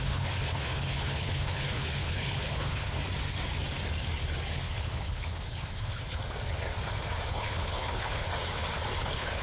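Steady trickle and splash of water from a garden koi pond's waterfall and small solar-powered fountain.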